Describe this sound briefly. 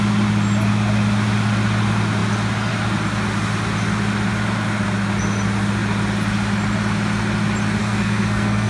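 Heavy diesel road-construction machinery running with a steady low drone.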